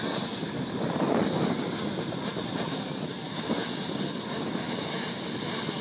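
A pack of racing go-karts' engines droning together as the field approaches, with wind buffeting the microphone.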